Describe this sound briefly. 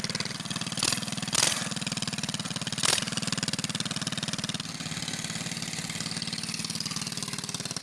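Predator 212cc single-cylinder four-stroke engine on a pocket bike idling steadily.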